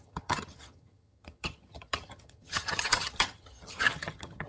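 Clear plastic shrink wrap being cut and pulled off a DVD case, crinkling and tearing. A few sharp clicks come about half a second in, and denser crinkling follows about two and a half seconds in and again just after four.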